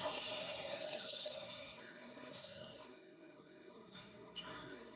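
R188 subway train braking into the station: the whine of its electric traction drive falls steadily in pitch as it slows, with a loud, high wheel squeal about a second in, and the sound fades as the train comes to a stop.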